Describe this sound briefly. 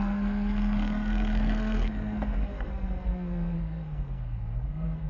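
Lotus Exige S240's supercharged 1.8-litre four-cylinder engine, heard from inside the cabin, pulling hard.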